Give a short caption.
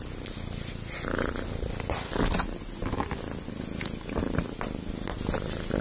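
Tabby cat purring steadily while being stroked, a continuous low rumble.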